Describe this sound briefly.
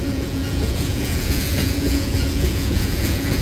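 Freight train of tank cars rolling past: a steady low rumble of wheels on rail with a steady low tone under it and scattered clicks and knocks as the wheels cross rail joints.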